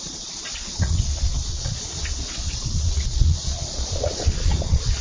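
Dense chorus of cicadas droning steadily at a high pitch, with a low rumble of wind on the microphone beneath it. Spoons and chopsticks give scattered light clinks against stainless steel bowls.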